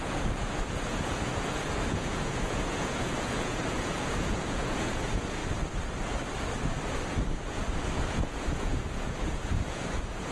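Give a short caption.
Whitewater rapids of the James River rushing steadily, with wind buffeting the microphone at times.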